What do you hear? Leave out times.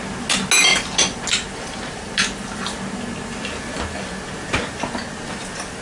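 A few light clinks and taps of a metal spoon against dishes.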